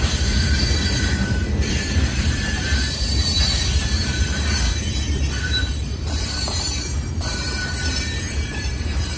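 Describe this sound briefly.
Freight train of hopper cars rolling past at a grade crossing: a steady low rumble of wheels on rail.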